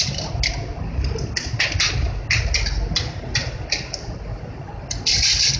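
Hands pressing chocolate shavings onto the side of a cake and rubbing against its foil-covered cake board: a series of short, sharp rustling scrapes, with two longer rustles near the start and near the end.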